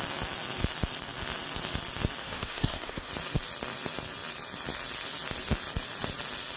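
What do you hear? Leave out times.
Arccaptain MIG200 MIG welding arc at 169 amps laying a bead.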